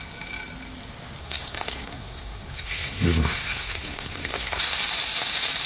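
Raw shrimp and scallops searing in hot olive oil in a steel frying pan: light crackling at first, then the sizzle builds about three seconds in and jumps to loud, steady sizzling near five seconds in.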